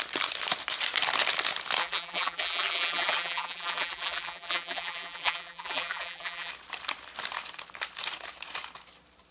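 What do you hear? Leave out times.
Hands crinkling and tearing open the plastic wrapper of a bag of Gari Bori Ramen dry ramen snack. The crinkling comes in long bursts with a few short pauses.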